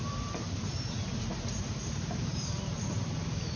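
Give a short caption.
Scattered short, high bird chirps over a steady low rumble.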